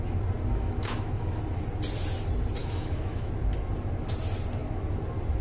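A sharp click, then a few short rustles as a plastic piping bag with a metal nozzle is handled, over a steady low hum.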